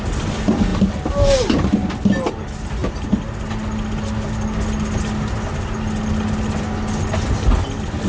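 An old RV motorhome driving at low speed, heard from inside the cab: a steady engine and road rumble with a constant drone, over which loose interior parts rattle and knock now and then, most busily near the start and again near the end.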